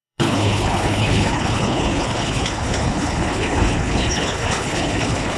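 Mini excavator's diesel engine running steadily, a constant low hum under street noise, with a few faint clinks.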